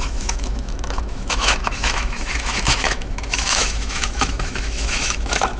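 Paper and plastic packaging crinkling and rustling as it is handled and unwrapped, with scattered sharp clicks, one louder than the rest about three seconds in.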